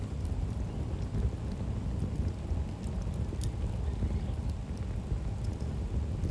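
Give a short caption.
Wood campfire burning, with scattered sharp crackles and pops from the logs over a steady low rumble.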